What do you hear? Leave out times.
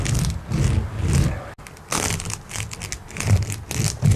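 Woven lauhala matting crinkling and crackling as it is pressed and handled against the ceiling, with several sharp clicks.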